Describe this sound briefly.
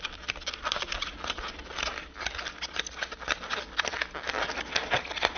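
Foam core board crackling in many small, irregular clicks as it is bent by hand along its pressed indentation lines into a curve.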